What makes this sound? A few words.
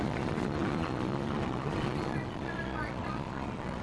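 vehicle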